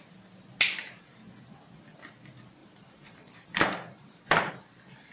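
Three sharp snaps and knocks from hand tools as orange-handled pliers work on electrical cable at a workbench: one about half a second in, then two close together near the end.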